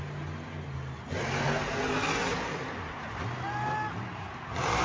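Megalodon monster truck's supercharged V8 engine revving up and down as the truck pops a wheelie, growing louder about a second in and again near the end.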